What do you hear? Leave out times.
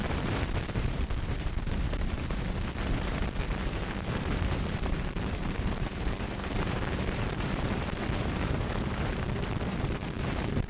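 Wind rushing over the microphone of a sport motorcycle at highway speed, with the engine running at a steady drone underneath.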